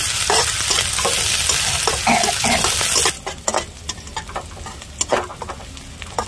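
Chopped onion, green chillies and cumin sizzling in hot oil in a kadhai, with a spoon stirring and knocking against the pan. The sizzle drops suddenly about three seconds in, leaving a quieter sizzle and occasional spoon clicks.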